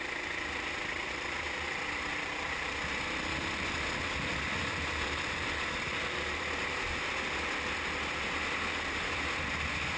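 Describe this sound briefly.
Four-stroke kart engine running hard at speed, heard from a camera mounted on the kart, with a rush of air noise.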